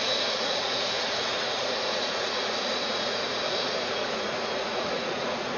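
Airbus A380-861 airliner's four Engine Alliance GP7200 turbofans running as it taxis past: steady jet noise with a thin, high, steady whine.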